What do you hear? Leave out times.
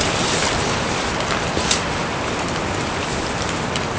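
Steady rain falling, with scattered drops ticking sharply now and then.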